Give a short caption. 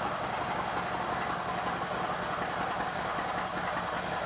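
2005 Harley-Davidson Ultra Classic's V-twin engine idling steadily and loudly through its Screaming Eagle aftermarket exhaust.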